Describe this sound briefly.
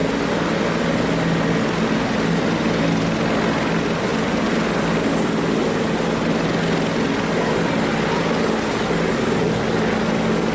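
Bell 412EPI helicopter running on the ground with its main rotor turning before lift-off. A constant high-pitched turbine whine sits over a steady rotor and engine drone, with no change in pitch or loudness.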